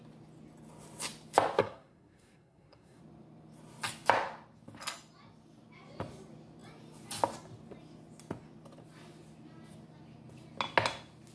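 A kitchen knife cuts through peeled potatoes and knocks on a wooden cutting board. The sharp knocks come irregularly, about one every second or two and sometimes in quick pairs.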